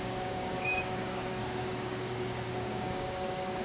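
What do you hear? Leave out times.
Steady hum of running plant machinery.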